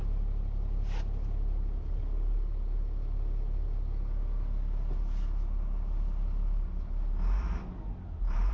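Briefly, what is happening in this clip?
2000 Chevrolet rollback truck's engine idling steadily.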